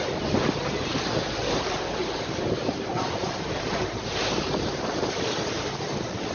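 Wind buffeting the microphone and water rushing past a moving ferry, with a low steady hum underneath.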